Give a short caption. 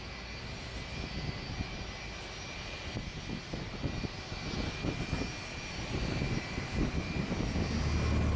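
An aircraft engine running steadily, with a fixed high whine over a broad rush, slowly growing louder, and irregular low bumps on the microphone.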